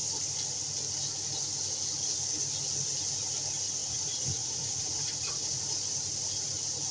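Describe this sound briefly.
Scallops sizzling in hot oil in a stainless steel wok, a steady high hiss.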